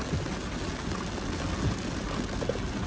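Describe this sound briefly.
Rain falling on an SUV's windshield and body, heard from inside the cabin as a steady patter of drops over the low rumble of the vehicle rolling along a wet dirt trail.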